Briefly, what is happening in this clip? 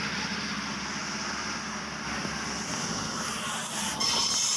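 Two Thai diesel railcar trains passing each other at close quarters: a steady rumble of diesel engines and steel wheels on the rails, heard from an open train doorway.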